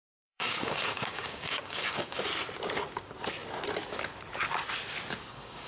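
Silence for under a second, then close rustling of fabric and bags with irregular sharp clicks and knocks: handling noise from a camera being moved about among gear and a sleeping bag inside a bivvy.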